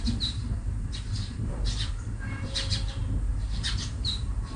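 Steady low hum with short, high bird chirps now and then.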